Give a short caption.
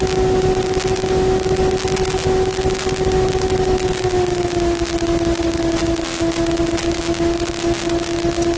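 A faint, steady whine in a light aircraft's intercom audio, one tone with a fainter one an octave above.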